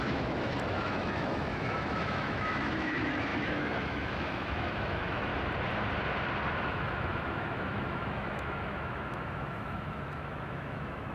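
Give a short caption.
Boeing 777-200ER airliner landing, its two Pratt & Whitney PW4000 turbofans whining over a loud jet rush.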